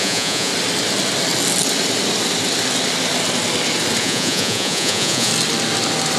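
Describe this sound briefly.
N gauge model trains running on the layout: a steady whirring of small electric locomotive motors and wheels on the track, with a faint low hum coming and going.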